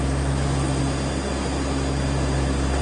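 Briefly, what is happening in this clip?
Cabin drone of a P-3 Orion's four Allison T56 turboprop engines and propellers in flight, a steady hum with a slow, regular throb as the propellers beat against each other.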